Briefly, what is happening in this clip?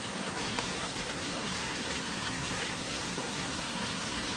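Waterfall pouring down a rock face: a steady, even rush of falling water that does not change.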